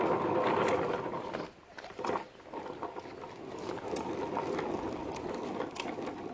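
Hard plastic wheels of a toddler's ride-on toy motorbike rolling over asphalt, a steady rolling noise that drops out for about a second around one and a half seconds in, with one short knock, then rolls on.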